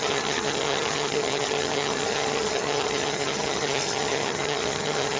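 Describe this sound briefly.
Rowenta drum vacuum cleaner running steadily, its motor giving a constant whine under the rush of air as the floor nozzle is worked over a wooden floor. A few light knocks come here and there.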